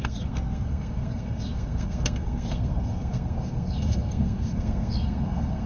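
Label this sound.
socket wrench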